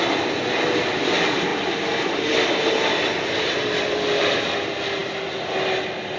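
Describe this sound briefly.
A Boeing 777-300ER's GE90-115B turbofans as the airliner comes in on final approach.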